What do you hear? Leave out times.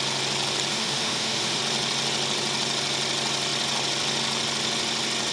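Aster live-steam model locomotive Lion running on a test stand's rollers: a steady hiss of steam with the whir of the wheels and motion.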